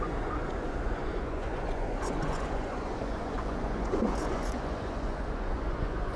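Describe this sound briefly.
Steady rush of water pouring over a low-head dam, with some wind on the microphone.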